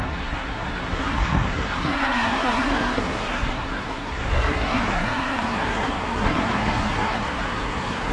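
Road traffic passing, with wind buffeting the microphone in low, irregular rumbles.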